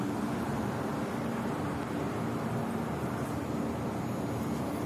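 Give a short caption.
Steady rumble and low hum of an MTR East Rail line MLR electric train standing at the platform with its doors open, the hum coming and going.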